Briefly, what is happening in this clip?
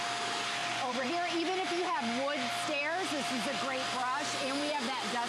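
Hoover Air Lift Lite bagless upright vacuum running steadily with a high motor whine over its suction noise, drawing through the hose and a rubberized pet-hair brush tool on stair carpet.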